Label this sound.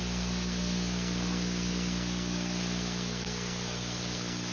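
electrical hum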